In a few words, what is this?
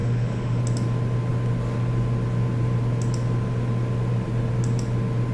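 mouse click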